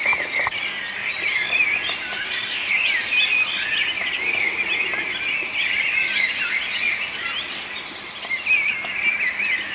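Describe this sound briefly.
Many small birds chirping densely and without a break, a busy chatter of short, wavering high calls.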